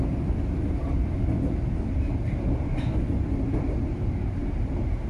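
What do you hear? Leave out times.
Osaka Metro Sennichimae Line subway train running through the tunnel, heard from inside the car: a steady low rumble of wheels and running gear.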